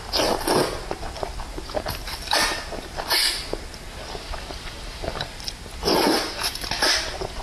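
Slurping and chewing wide flat rice noodles in hot pickled-pepper broth, with about five loud slurps a second or more apart.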